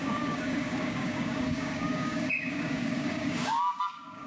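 Miniature railway train running on the track, with a short locomotive whistle blast about three-quarters of the way through that rises briefly in pitch and cuts off.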